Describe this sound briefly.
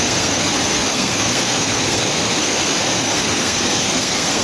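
Waterfall crashing onto rocks and a pool: a steady, unbroken rush of falling water.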